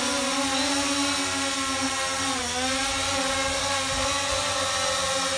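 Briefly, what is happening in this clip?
DJI Phantom 4's four motors and aftermarket three-bladed propellers whirring as a steady multi-tone hum while the drone hovers and comes down to land.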